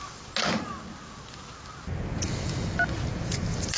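A crow caws once, short and harsh. About two seconds in, a steady low outdoor rumble takes over, with a fainter call and a sharp click near the end.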